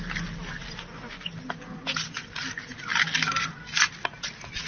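A flying insect buzzing close by, a steady low drone that holds for almost the whole stretch, with scattered small clicks and taps around it.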